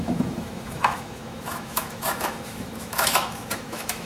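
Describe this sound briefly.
A long board being pulled out from between shelves.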